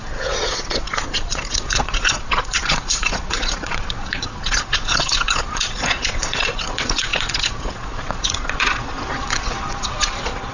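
Close-miked eating of spicy sea snails: many short, wet clicks and smacks of chewing and mouth sounds, densest through the middle of the stretch.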